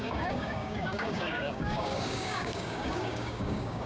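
Indistinct voices of players and spectators at a soccer match, scattered calls and chatter, with two sharp knocks, one about a second in and one near three seconds.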